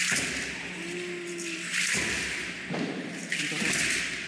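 Aztec dance: the dancers' ankle seed-pod rattles (ayoyotes) shaking in swishing bursts every second or two, with low thumps under each burst, echoing in a large hall.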